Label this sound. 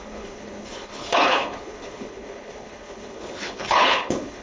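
knife chopping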